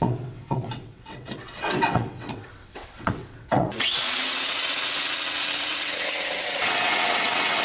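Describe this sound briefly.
Scattered metallic clicks and knocks of hand tools working bolts on the frame.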